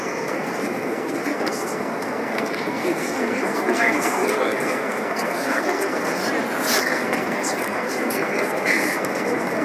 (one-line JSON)
{"title": "Inside Leviathan (Anish Kapoors installation for Monumenta 2011)", "date": "2011-05-16 18:01:00", "description": "Walking into the monster, people clapping and whistling to investigate (non)echoes.", "latitude": "48.87", "longitude": "2.31", "altitude": "53", "timezone": "Europe/Paris"}